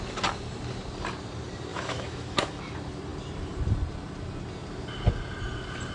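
A match struck a few times with short sharp scrapes, then an outdoor propane burner catching with a sharp whoomp about four and a half seconds in. A steady high whistle sets in as the burner runs.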